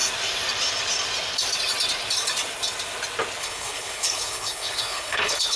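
Butter, shallots and garlic sizzling in a stainless steel saucepan. A wire whisk clinks and scrapes against the pan in quick strokes, at about one and a half seconds in and again near the end.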